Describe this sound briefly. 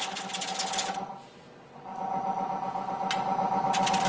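Wood lathe running with a gouge cutting the face of a large basswood platter: a steady motor hum under the rough hiss of the cut.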